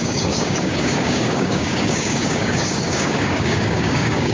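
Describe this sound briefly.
A heavily loaded goods train of steel-laden flat wagons rolling past on the adjacent track: a loud, steady rumble of steel wheels on rail, with wind buffeting the microphone.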